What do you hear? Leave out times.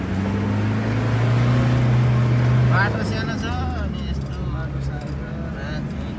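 Vehicle engine heard from inside the cabin, pulling harder and getting louder with a slightly rising note.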